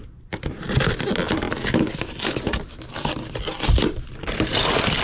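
Cardboard end flap of a Playmobil toy box being pried and torn open from its glue dots, with a series of sharp tearing snaps and scrapes. About four and a half seconds in it turns into denser, continuous crinkling of packaging as the contents are handled.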